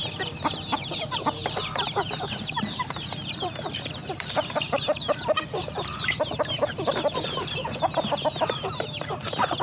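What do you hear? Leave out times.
A flock of chickens and ducks feeding: constant clucking and high peeping from chicks, with an occasional lower call.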